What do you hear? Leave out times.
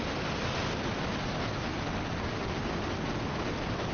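Mountain waterfall and white-water stream rushing steadily: a loud, even noise of falling and cascading water that holds without a break.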